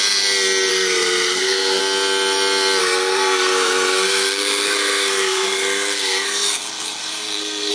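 Mini angle grinder with a zip-cut wheel cutting through a vinyl fence post: a steady motor whine under a harsh cutting hiss, its pitch dipping slightly as the blade bites. The cutting noise lightens about six and a half seconds in, and the grinder cuts off shortly before the end.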